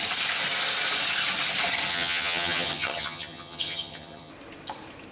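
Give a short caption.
Kitchen faucet running hard into a pan of pumpkin leaves in a stainless steel sink while hands swish the leaves to rinse them.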